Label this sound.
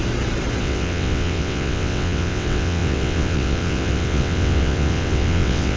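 diesel locomotive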